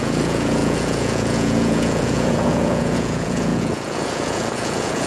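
A go-kart's small engine running as the kart drives along, with a brief dip in the engine note about four seconds in.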